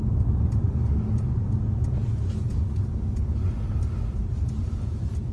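Steady low rumble of a new Mercedes-Benz C-Class (1.5-litre four-cylinder) on the move, road and engine noise heard inside the cabin.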